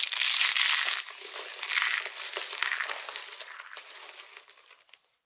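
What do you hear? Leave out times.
Dry soap shavings and brittle soap flakes being crushed and crumbled between the fingers.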